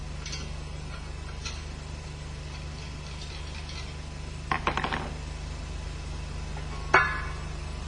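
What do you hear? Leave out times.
Scattered light metallic clinks and taps, about a dozen spread irregularly, from tools and nuts being handled while the cylinder head of an MZ 250 two-stroke engine is bolted down, over a steady low hum.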